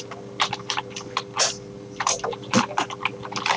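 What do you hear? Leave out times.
Typing on a computer keyboard: quick runs of key clicks in irregular bursts.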